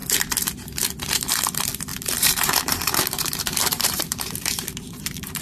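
Foil wrapper of a Sage football autograph trading-card pack being torn open and crinkled by hand: a dense run of sharp, irregular crackles that thins out near the end.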